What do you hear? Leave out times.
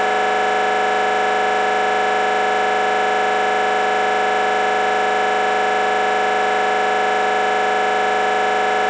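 Building fire alarm sounding continuously: one loud, unbroken, unchanging tone made of several pitches at once.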